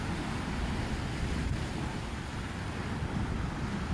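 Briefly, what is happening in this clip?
Small waves washing onto a sandy beach, a steady wash of surf, with light wind rumbling on the microphone.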